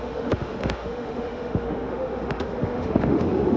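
Steady hum and rumble inside a tram car, with several sharp clicks and knocks, the rumble growing louder near the end.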